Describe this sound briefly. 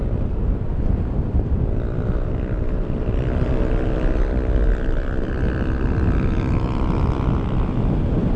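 Yamaha motorcycle engine running on the move.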